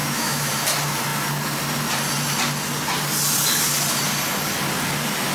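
Stationary steam engine running, its crankshaft and large spoked flywheel turning, over a steady low machinery hum that throbs slightly, with a few faint clicks.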